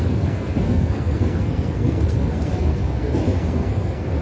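Steady low rumble of an ЭП2ДМ electric multiple unit under way, its wheels running on the rails, heard from inside the passenger car.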